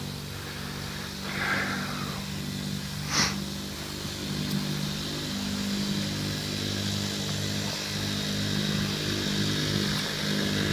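Small Suzuki JR50 minibike's single-cylinder two-stroke engine running steadily at low speed, faint and growing slightly louder toward the end as it comes closer. A brief sharp click about three and a half seconds in.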